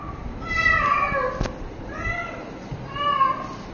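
A cat meowing three times: one call of about a second that drops in pitch at its end, then two shorter meows. A sharp click is heard between the first and second meows.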